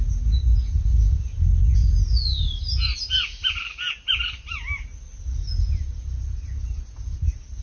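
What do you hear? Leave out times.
Wild birds calling.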